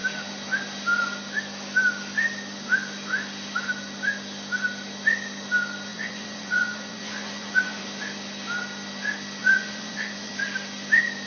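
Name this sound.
whistling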